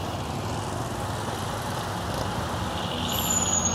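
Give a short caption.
Busy road traffic with motorcycles and minibuses passing: a steady rumble of engines and tyres.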